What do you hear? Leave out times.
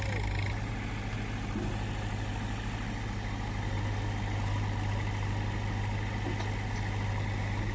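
Farm tractor's diesel engine running steadily with a low, even drone while it hauls a loaded sand trolley.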